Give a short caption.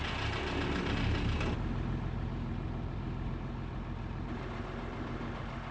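Dump truck engine idling steadily after being warmed by a block heater and salamander heater.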